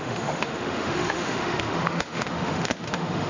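Handling of a Nerf crossbow's retail box: irregular sharp clicks and plastic rattling as the foam arrows are worked free of their packaging, over steady background noise.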